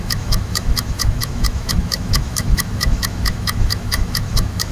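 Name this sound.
ticking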